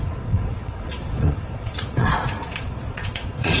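Eating sounds at a table: a knife and fork clicking and scraping on a plate as chicken wings are cut, with soft wet mouth noises, and one sharp click, the loudest sound, near the end.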